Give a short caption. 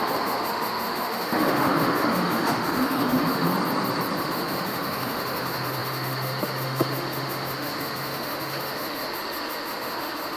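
Night-time ambience of crickets chirping steadily over a soft hiss.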